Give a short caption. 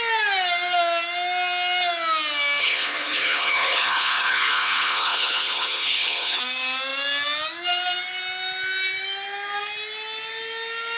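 Electric circular saw cutting wooden boards. The motor's whine sags in pitch as the blade bites and climbs back as it frees.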